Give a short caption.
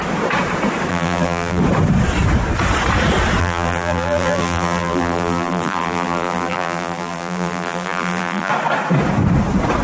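Ice hockey play on a rink: skates scraping the ice, with sharp clicks of sticks and puck and an occasional shout from a player.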